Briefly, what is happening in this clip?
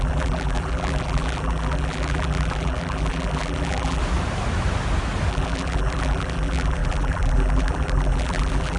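Steady rushing and splashing of a large ornamental fountain's water jets falling back into the stone basin.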